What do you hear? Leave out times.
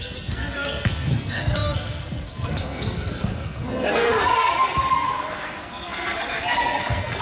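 Basketball game in a large gym: a basketball dribbled and bouncing on the hardwood court with repeated thuds, under players' voices and shouts that echo in the hall.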